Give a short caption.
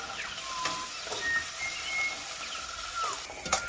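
Home cooking sounds: utensils clicking and clinking against a wooden chopping board, bowls and pans, with food sizzling as it fries in a pan.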